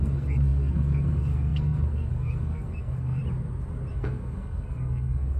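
Young poultry peeping: a string of about a dozen short high peeps spread over several seconds, over a low steady mechanical hum.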